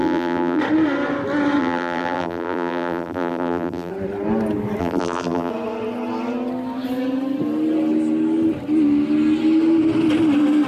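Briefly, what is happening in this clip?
Puma kit car's engine at full racing revs up a hillclimb, its pitch repeatedly rising and dropping as it changes gear and slows for corners.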